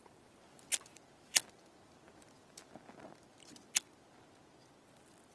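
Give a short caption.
Disposable flint lighter being struck.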